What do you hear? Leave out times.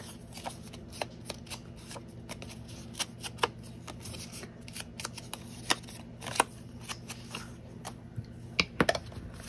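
A card tag being handled and worked over with a foam ink blending tool: irregular soft taps and paper rustles, some closely bunched, others spaced out.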